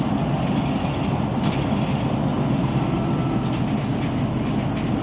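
Connexxion Zuidtangent bus in motion: a steady, low rumble of engine and road noise.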